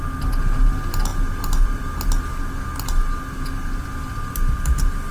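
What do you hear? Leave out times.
Computer keyboard keys tapped one at a time as numbers are keyed into a calculator: scattered single clicks and quick little runs of two or three, over a faint steady hum.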